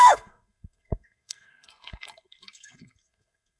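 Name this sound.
cough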